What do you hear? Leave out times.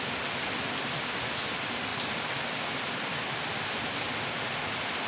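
Heavy rain falling steadily on garden foliage and ground, an even hiss of rain.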